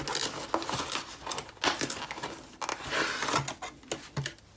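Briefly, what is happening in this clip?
Plastic wrapping crinkling and a cardboard box being opened and handled.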